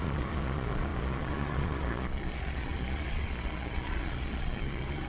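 Steady hiss and low rumble of a live radio audio feed between transmissions, with a faint steady hum; the noise changes slightly in character about two seconds in.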